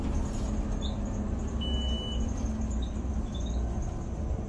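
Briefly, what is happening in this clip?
Scania OmniCity single-deck bus heard from inside the saloon while driving.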